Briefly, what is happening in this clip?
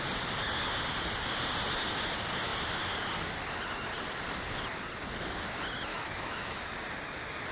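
RC P-51D Mustang model heard from its onboard camera: heavy wind rush over the microphone with the steady high whine of its brushless electric motor and propeller at flying speed.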